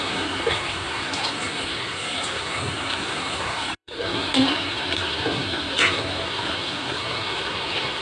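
Cauliflower fritters deep-frying in hot oil in a wok: a steady sizzle with scattered small crackles. The sound drops out for a moment about halfway, and soon after there are a couple of sharp metal knocks as a wire strainer touches the wok.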